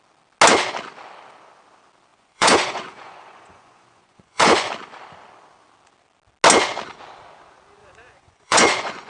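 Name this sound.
pistol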